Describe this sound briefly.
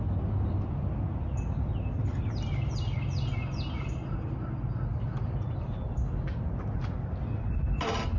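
Outdoor background of a steady low rumble.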